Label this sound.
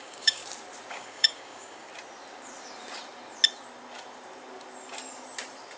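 radiation counter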